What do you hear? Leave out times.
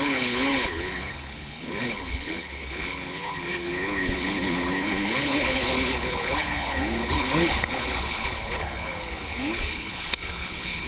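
Motocross bike engine heard from on board, its pitch rising and falling repeatedly as it revs up and shifts through the gears, over a steady rush of wind. A couple of sharp knocks stand out along the way.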